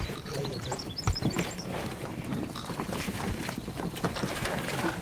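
Zebu ox cart travelling along a dirt track: a steady run of knocks and rattles from the wooden cart and the oxen's hooves.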